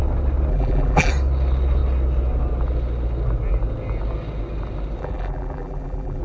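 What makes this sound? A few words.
car interior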